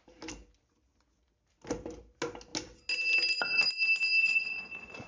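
Dana 44 differential carrier being lifted out of its housing by hand: metal clunks, then a sharp clank and a bright metallic ringing that lasts about two and a half seconds. That it comes out by hand at all shows too little carrier bearing preload.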